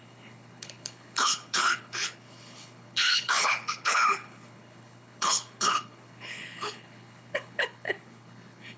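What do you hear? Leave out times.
A baby laughing in short bursts of giggles, in several clusters with pauses between.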